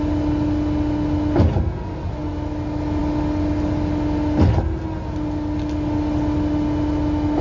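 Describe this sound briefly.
Truck-mounted concrete pump running.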